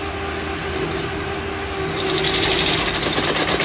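On-track railroad spike driver machine running steadily, then about halfway through its driving head hammers a spike into a tie plate hole with a fast, rattling hammering that lasts nearly two seconds.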